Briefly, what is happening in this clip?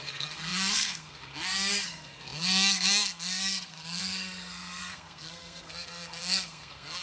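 Two-stroke gas engine of a 1/5-scale Redcat RC short-course truck, revving up and down over and over as it is driven hard around a loose dirt track.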